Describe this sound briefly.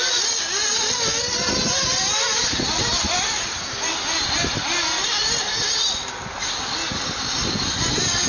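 Motors of radio-controlled off-road racing buggies running hard, buzzing with a pitch that rises and falls as the throttle opens and closes, easing off briefly several times.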